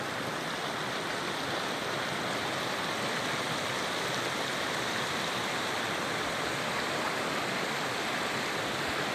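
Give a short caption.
Shallow mountain stream running over rocks and small cascades.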